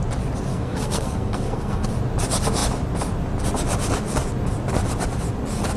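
Paintbrush stroking oil paint onto a stretched canvas: a run of short brushing strokes, over a low steady hum.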